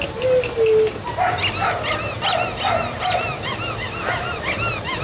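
A litter of German Shepherd puppies squealing and yipping, many short high-pitched cries overlapping in quick succession, starting about one and a half seconds in.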